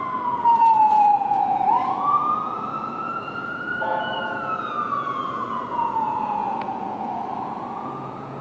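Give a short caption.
Fire engine siren wailing over steady city traffic noise.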